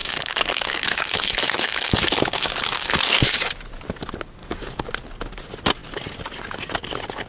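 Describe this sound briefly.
Cellophane wrapping being torn and crinkled off a perfume box.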